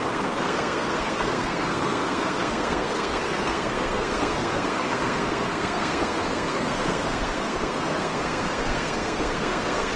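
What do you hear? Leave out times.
Shallow, rocky river rushing over riffles and small rapids: a steady, unbroken rush of water.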